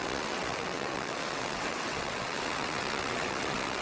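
Steady wind and sea waves washing onto the shore, with wind noise on the microphone.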